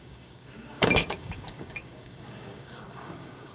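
A quick clatter of kitchen utensil clinks and knocks about half a second in, followed by a few faint ticks, while an avocado is cut up and worked into a pan.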